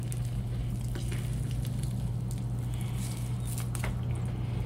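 Close-miked chewing of a fatty bite of sirloin steak: faint wet clicks and smacks of the mouth, over a steady low electrical hum.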